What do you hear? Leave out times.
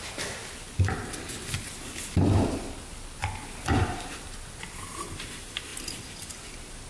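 Small metal carburetor parts handled by gloved hands while the vacuum diaphragm and slide are lifted out: a few scattered clicks and knocks.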